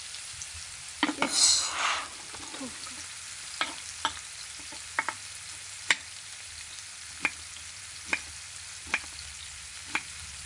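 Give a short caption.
Food frying and sizzling in a pan while being stirred.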